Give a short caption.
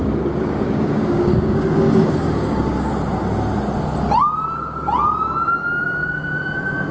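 Fire trucks pulling out on an emergency call, diesel engines running.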